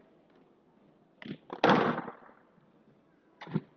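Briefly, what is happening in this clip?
A squash ball being struck with a racket and smacking off the walls of a glass squash court.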